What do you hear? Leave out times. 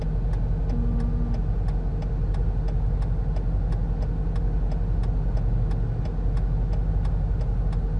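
Car interior noise.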